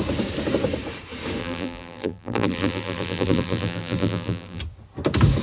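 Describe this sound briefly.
Hand-cranked window regulator in a 1976 Mercedes 240D (W115) door, with the glass sliding up and down in its freshly greased tracks. It runs in three stretches with short pauses between them.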